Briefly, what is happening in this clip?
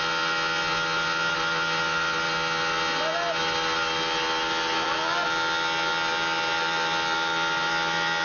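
Rally car's engine running hard at high, fairly steady revs, heard from inside the cabin over tyre and road noise.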